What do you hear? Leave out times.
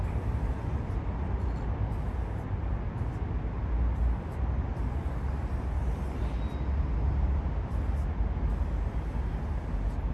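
Road traffic rumbling steadily.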